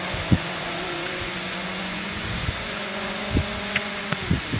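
DJI Mavic Pro Platinum quadcopter's propellers humming steadily, the pitch shifting as the motors work against gusty wind. A few low thumps of wind buffet the microphone.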